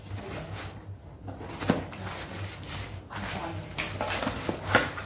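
Large scissors cutting through a cardboard shipping box, then the cardboard being handled and its flap pulled open: rustling with a few sharp clicks and taps.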